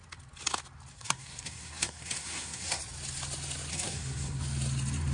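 Plastic wrapping and bubble wrap crinkling, with a few sharp crackles in the first two seconds as the packaging is pulled open. A low engine hum of a vehicle grows steadily louder from about halfway through and is the loudest sound by the end.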